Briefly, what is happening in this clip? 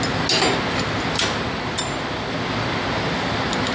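Irregular sharp metal clinks and ticks of a spanner working on the mounting bolt of a Volvo truck's cab shock absorber, over a steady low hum.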